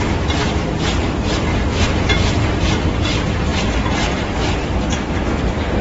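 Small metal clicks and clinks at an uneven pace, about two a second, as spoke nipples are spun finger-tight onto new spokes of a laced motorcycle wheel.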